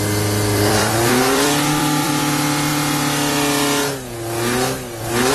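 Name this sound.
race engine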